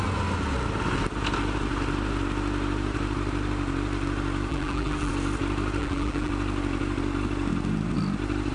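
Motorcycle engine coming off the throttle as the bike pulls over to the curb, dropping about half a second in to a steady idle that runs on unchanged.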